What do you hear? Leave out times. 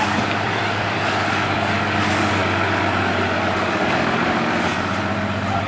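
Diesel engine of a loaded Isuzu six-wheel dump truck running steadily as the truck pulls away past.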